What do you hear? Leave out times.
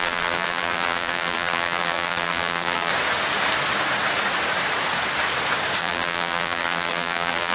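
Steady rain falling, an even hiss of drops, with a few slightly louder spatters.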